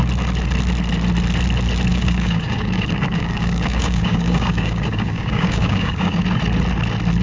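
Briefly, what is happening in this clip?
Polaris Ranger side-by-side's engine running steadily as it drives along a rough dirt trail, a low hum that rises and falls only a little.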